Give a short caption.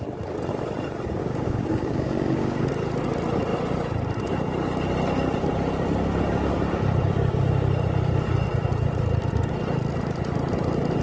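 Engine and road noise of a moving vehicle, recorded on board, running steadily along a highway.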